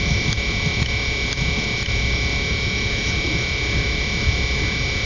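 Room tone with a steady electrical hiss and low hum, a thin steady high whine, and faint ticks about twice a second.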